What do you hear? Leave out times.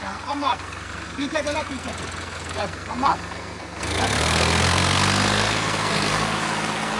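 Sonalika tractor's diesel engine working under load.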